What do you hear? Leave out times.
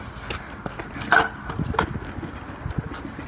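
Kick scooter clacking on pavement: several sharp, separate knocks of the deck and wheels hitting the ground as it is hopped and turned.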